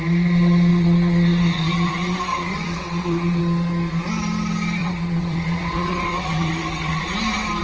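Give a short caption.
Electric internal concrete vibrators (poker vibrators) running on their flexible shafts in fresh concrete: a loud, steady motor hum whose pitch shifts slightly up and down a few times.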